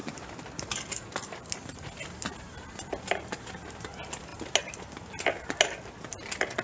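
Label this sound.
handling noise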